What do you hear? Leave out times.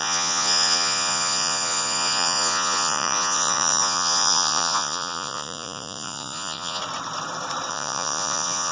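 Small electric motors and gearboxes of a radio-controlled Cat 963 track loader model whining, the pitch gliding up and down as it drives on its tracks and works its bucket.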